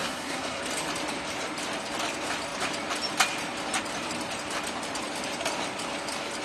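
Chain conveyor of an oil filling line running with a steady hum, square metal oil tins clicking and rattling along it, with a sharper clank about three seconds in.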